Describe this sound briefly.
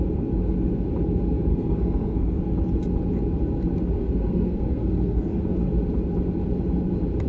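Steady engine hum and rumble heard inside the cabin of a Boeing 737-800 taxiing, its CFM56 turbofans at low, even thrust with no spool-up.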